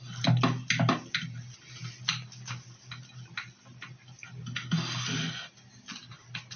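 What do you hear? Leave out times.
A knife cutting through a crusty semolina harcha on a ceramic plate: two longer crackly scrapes as the blade saws through the crust, with many small clicks and taps of the blade against the plate.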